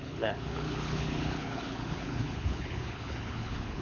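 Makita 110 V corded drill motor spinning slowly on reduced voltage from a speed-controller module, getting a little louder over the first second as the voltage is turned up, then running steadily.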